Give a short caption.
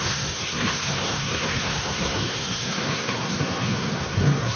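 Kitchen tap running steadily into a plastic basin in a stainless-steel sink, water splashing as chicken wings are rinsed by hand.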